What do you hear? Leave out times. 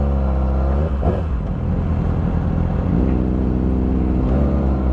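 Motorcycle engine running under way, heard from the rider's position.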